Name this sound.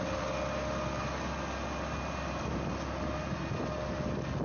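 tractor engine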